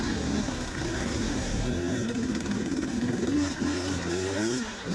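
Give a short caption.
Two-stroke single-cylinder engine of a KTM 250 EXC enduro bike revving up and falling back over and over under load on a steep rutted climb.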